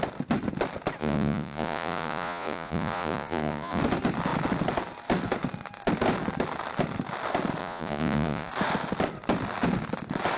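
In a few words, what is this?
fireworks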